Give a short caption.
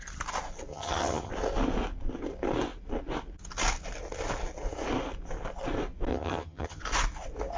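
Foam ice, shaped as frozen bows, being bitten and chewed: one crisp, crackling crunch after another, packed closely together.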